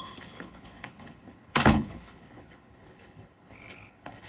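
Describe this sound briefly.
A door being opened and shut.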